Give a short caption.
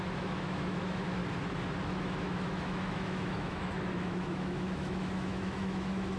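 Heavy diesel farm machinery engine running steadily under load, its note holding at one pitch throughout.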